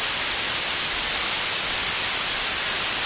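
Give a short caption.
Steady static hiss, even and unbroken, heavier in the high end, with no other sound standing out.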